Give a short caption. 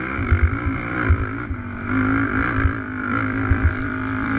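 Race quad's engine running hard under throttle, heard from on board the ATV, with the pitch rising and falling as the rider works the throttle.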